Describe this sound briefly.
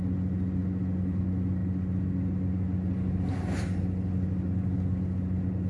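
A car driving at steady highway speed, heard from inside the cabin: a constant low engine and road drone.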